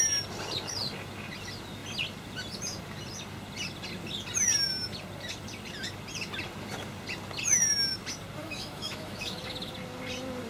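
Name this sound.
bird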